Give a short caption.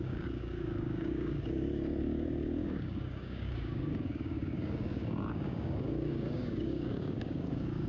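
KTM off-road motorcycle engine under hard riding.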